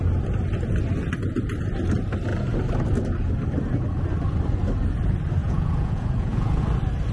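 Motorbike traffic running close by in a crowded street, a steady low rumble.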